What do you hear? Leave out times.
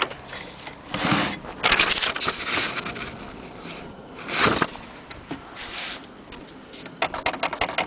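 Corona Standard portable manual typewriter being typed on: quick runs of mechanical key and typebar clacks, with separate louder knocks from handling the machine and its case.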